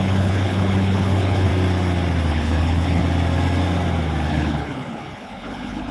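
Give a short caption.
Caterpillar D6R XL bulldozer's diesel engine running steadily.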